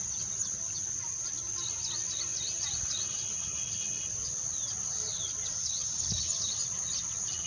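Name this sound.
birds and insects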